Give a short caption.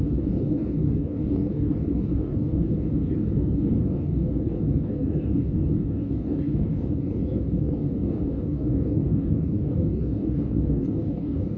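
Steady cabin noise of an Airbus A320neo in flight, heard from a window seat over the wing: a low engine and airflow drone with a faint steady hum running through it.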